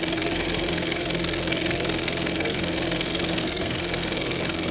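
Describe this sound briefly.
A motor running at a steady speed with a constant hum, having just spun up.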